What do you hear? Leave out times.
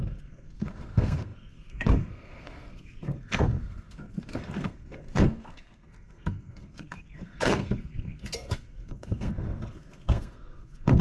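Irregular knocks and thunks, dozens of them at uneven spacing, from work on a mobile home's old gutters and siding.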